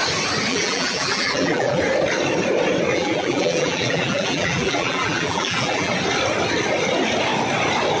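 Small waterfall: water rushing and splashing down a bare rock slab in a steady noisy rush, a little fuller from about two seconds in.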